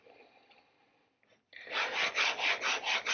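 Chisel in a roller honing guide rubbed back and forth on a coarse diamond sharpening plate, starting about one and a half seconds in: a fast, even rasping of steel on the plate, about four strokes a second. It is honing the 30-degree secondary bevel to raise a burr.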